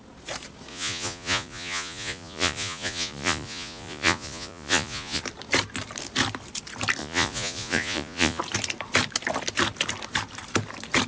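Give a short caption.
Hands pressing and squishing slime.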